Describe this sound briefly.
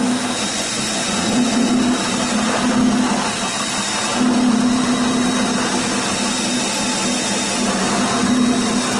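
Power drill with a hole saw cutting an access hole through a glider's composite fuselage skin, running steadily with a high whine.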